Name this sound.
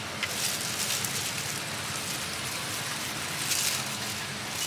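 street ambience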